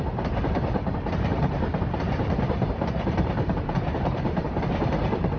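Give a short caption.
Freight train of BCNA covered wagons passing at speed: a steady loud rumble of steel wheels on rail with a rapid clickety-clack over the rail joints.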